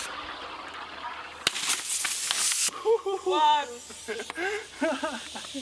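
Compressed-air water bottle rocket launching: the stopper pops free with a sudden loud burst and the air and water rush out with a hiss, followed by a second, longer rush about 1.5 s in. From about three seconds on, a man's excited voice exclaims.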